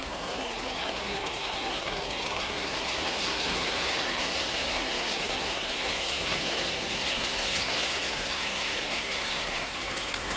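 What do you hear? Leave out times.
00 gauge model freight train running over the track: small electric motor whirring and wheels rattling on the rails.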